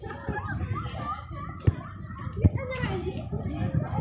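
Children's voices, chattering and calling over one another as they play, with two sharp thumps a little under a second apart in the middle.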